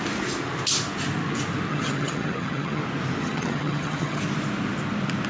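TCL 18T3B inverter split air conditioner running steadily with its fan on high: a low, even hum and airflow hiss. A sharp click about half a second in and a few short rustles come from the camera being handled.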